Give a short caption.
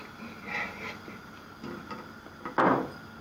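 Wire whisk stirring a milk-and-cocoa mixture in a metal cooking pot, with soft scraping against the pot.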